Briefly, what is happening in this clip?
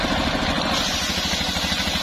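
Engine-driven circular saw: a stationary diesel engine runs steadily while its belt-driven blade rips waru (sea hibiscus) wood in repeated passes.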